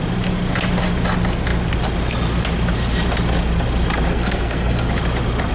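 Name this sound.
screwdriver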